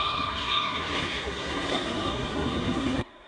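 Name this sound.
steam whistle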